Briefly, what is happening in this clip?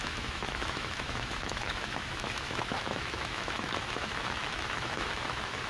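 Steady rain falling on an umbrella held overhead, with many sharp drop ticks scattered through it, over a low wind rumble on the microphones.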